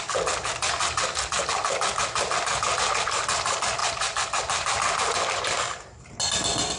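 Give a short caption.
Wire whisk beating eggs in a stainless steel bowl: a rapid, even rattle of metal wires striking the bowl, stroke after stroke.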